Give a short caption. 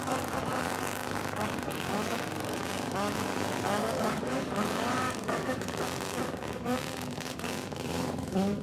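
Several modified cars with straight-pipe exhausts pulling away one after another, their engines running loud and revving with rising and falling pitch, with sharp cracks in the exhaust note.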